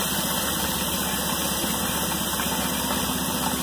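A steady mechanical hum with hiss, unchanging in level throughout.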